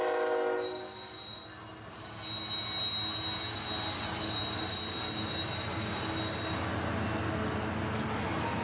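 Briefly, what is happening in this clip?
Freight train passing close.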